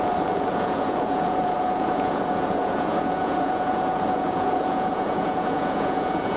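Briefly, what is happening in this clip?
Cab noise of Class 87 electric locomotive 87033 running at speed: a steady rumble of wheels on rail, heard from inside the cab.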